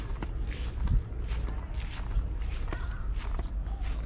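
Footsteps of a person walking on a grassy, earthen path, about two steps a second, over a low steady rumble.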